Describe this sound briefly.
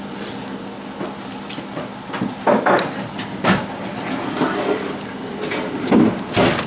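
Scattered clinks, knocks and rustles of metal mount hardware, a mounting plate and a paper drilling template being handled and set down, about a dozen short separate sounds with gaps between them.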